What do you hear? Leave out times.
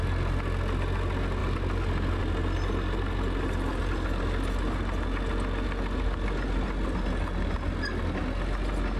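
Small Mitsubishi crawler bulldozer's diesel engine running steadily as the dozer pushes rubble.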